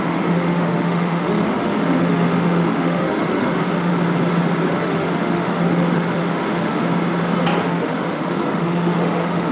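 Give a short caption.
Paint spray booth's ventilation running: a steady rush of air with a low hum underneath.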